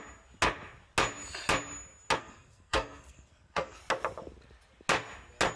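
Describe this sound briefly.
A spotted gum hardwood rafter being knocked down into its checked joint over the beam.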